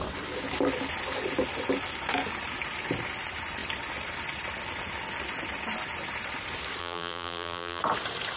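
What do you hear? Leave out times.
Water trickling and pouring steadily, with a few sharp knocks now and then.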